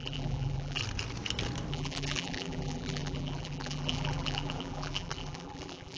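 Footsteps pattering on a hard walkway as a series of irregular light clicks, over a steady low rumble.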